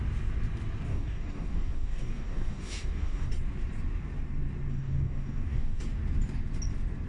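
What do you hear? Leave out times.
Scania OmniLink city bus heard from inside the passenger cabin as it drives: a steady low engine and drivetrain rumble, with a faint whine that rises and falls. Scattered clicks and rattles come from the interior.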